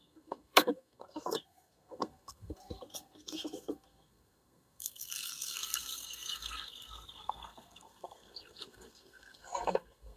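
Diluted car-wash active-foam solution being poured into a container: a few knocks and clicks of handling, then, about four and a half seconds in, a loud splashing pour that tails off, with a knock near the end.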